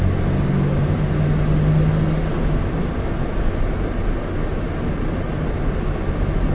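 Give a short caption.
Scania DC9 230 hp diesel engine of a coach running under way with road noise: a loud, steady low drone whose note swells and eases a few times as it pulls.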